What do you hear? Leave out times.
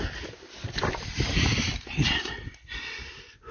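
A person panting and scuffing over loose rock and stones while crawling through a low cave passage, with small clicks of stones shifting underfoot.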